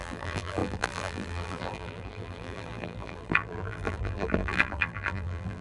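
Scattered small clicks and scrapes as a gloved hand turns a new oxygen sensor into its threaded port on the exhaust, over a steady low rumble. The sharpest click comes about three and a half seconds in.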